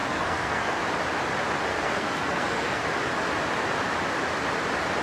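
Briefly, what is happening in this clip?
Steady, even rushing hiss of air-like noise with no breaks or changes in level.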